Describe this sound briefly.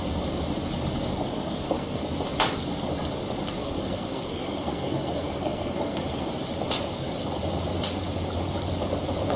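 Heavy rain falling steadily.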